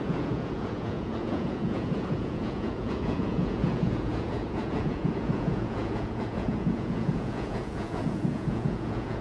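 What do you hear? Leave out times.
R160 New York City subway train pulling out of the station close by, its traction motors humming and its wheels clattering over the rail joints.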